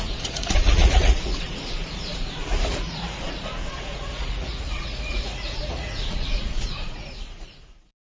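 Pigeon wings flapping in loud bursts right at the start and again about half a second in, over a bed of quick, high bird chirps. The sound fades out shortly before the end.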